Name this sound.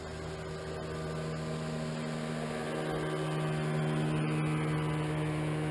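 motorboat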